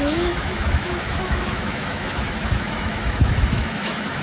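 Rustling and bumping from a card strip of bow hair clips being waved about and raised near the microphone, with the loudest bumps a little past three seconds in. A steady high-pitched whine runs underneath throughout.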